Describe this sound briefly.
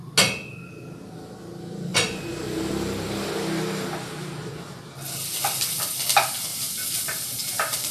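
Garlic, onion and ginger sizzling as they are sautéed in a stainless steel frying pan, stirred with a wooden spatula that scrapes and taps against the pan.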